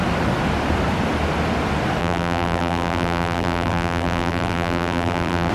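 Shallow river rapids rushing over rocks: a steady, even roar of moving water.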